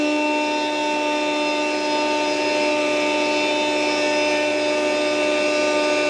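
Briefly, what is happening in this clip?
The Genmitsu 710 W router spindle of a Genmitsu 4040 Pro Max CNC router running at a constant speed while its bit carves wood: a steady whine over the noise of the cut.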